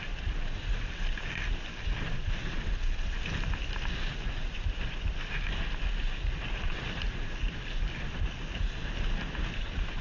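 Wind buffeting the microphone of a mountain biker's action camera as the bike rolls over a rough gravel track, with tyre noise and scattered clicks and rattles from the bike.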